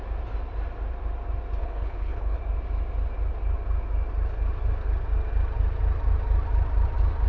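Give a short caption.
Class 749 diesel-electric locomotive approaching with its diesel engine throbbing steadily, growing louder as it nears.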